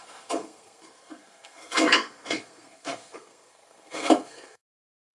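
A wood chisel scraping and paring the inside of a glued-up, laminated wooden boat hull in short, separate strokes, removing squeezed-out glue and smoothing the interior. The strokes cut off abruptly about a second before the end.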